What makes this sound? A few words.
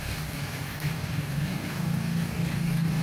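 vehicle engine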